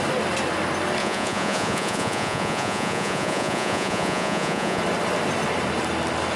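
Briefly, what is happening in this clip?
A 2002 Blue Bird CS transit bus's Cummins ISC diesel engine, driving through an Allison automatic transmission, heard from inside the cabin over road noise.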